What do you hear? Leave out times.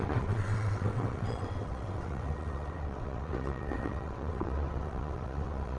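Tokyu New 5000 series commuter train running, heard from inside the driver's cab: a steady rumble of wheels on rail with scattered clicks over rail joints.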